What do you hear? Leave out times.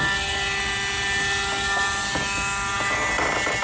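Dremel rotary tool running with a steady high whine as it is held to a puppy's toenails to grind them down.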